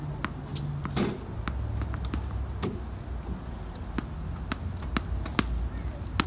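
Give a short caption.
Tennis balls being struck and bouncing: a string of sharp, irregularly spaced pops and taps over a steady low hum.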